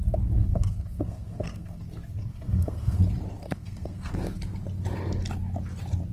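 Springer spaniel mother licking and chewing at her newborn puppy, still in its birth sac, to clean it: faint, irregular wet smacks and small clicks.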